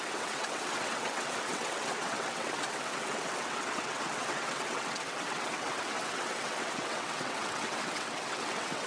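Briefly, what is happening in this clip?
A shallow rocky stream rushing and splashing over stones in a steady wash of water.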